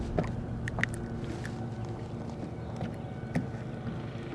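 Wind-driven chop slapping against the hull of a bass boat, with a steady low hum and a few light clicks and taps.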